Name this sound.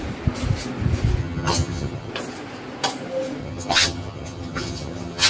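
footsteps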